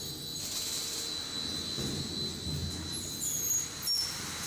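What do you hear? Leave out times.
Popcorn coating and tumbling-drum machinery running.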